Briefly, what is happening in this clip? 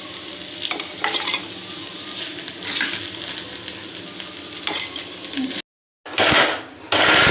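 Electric mixer-grinder running at full speed, grinding chunks of roasted coconut and dried red chillies in a steel jar.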